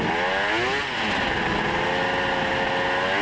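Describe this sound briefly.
Ski-Doo Mach Z snowmobile's home-ported two-stroke engine under way, its pitch climbing and falling repeatedly as the throttle is opened and eased off.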